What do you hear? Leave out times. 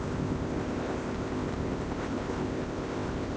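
Wind buffeting the microphone on the deck of a moving ferry at sea: a steady, loud, low rushing that wavers slightly, with no break.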